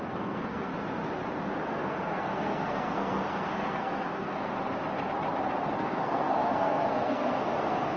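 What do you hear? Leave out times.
Steady din of heavy machinery and traffic.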